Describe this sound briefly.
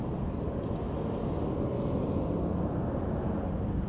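City road traffic at an intersection.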